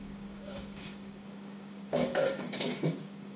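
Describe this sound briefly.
Metal cookware being handled on a stovetop.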